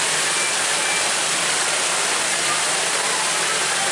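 Fountain water jets splashing, a steady even hiss.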